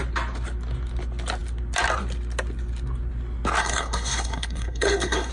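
Plastic lure packaging crinkling and clicking as a hollow-body frog lure is worked out of it by hand: irregular sharp clicks and crackles, the loudest about one and a half seconds in.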